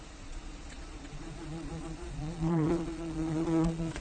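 A flying insect buzzing close past the microphone, its low drone wavering and swelling loudest a little past the middle. A sharp click just before the end.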